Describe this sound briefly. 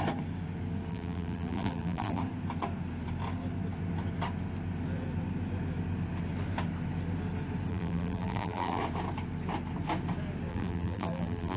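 Hidromek 102B backhoe loader's diesel engine running steadily under working load as the backhoe arm digs and dumps soil, with scattered knocks and clatters of dirt, stones and the bucket.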